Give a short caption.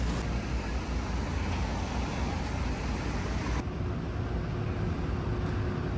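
Steady outdoor city noise, a traffic rumble.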